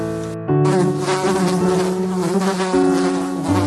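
Honeybee buzzing: a steady drone of several held pitches that drops out for a moment about half a second in, then shifts in pitch again near the end.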